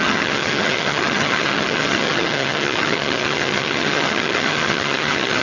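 Steady rain falling on the shelter roof, an even hiss with no breaks.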